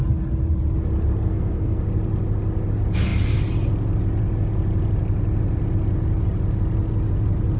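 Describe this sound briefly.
Steady engine and road rumble heard from inside a moving coach bus.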